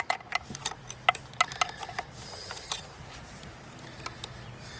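Wrench clinking and clicking on the carburetor mounting nuts of a 1968 Evinrude Fastwin outboard as they are worked loose: metal-on-metal ticks come in a quick run over the first two seconds, then scattered. A steady low hum sits underneath.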